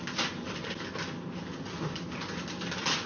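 Packing paper crinkling and rustling as a paper-wrapped picture frame is handled and unwrapped, with irregular small crackles and a louder crackle about three seconds in.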